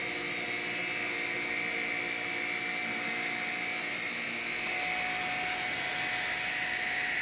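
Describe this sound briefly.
Shark Rocket Apex stick vacuum with a self-cleaning brush-roll head running steadily on carpet, a high motor whine held at an even pitch.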